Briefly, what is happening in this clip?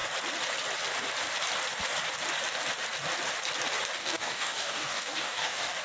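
Heavy rain falling steadily: an even hiss.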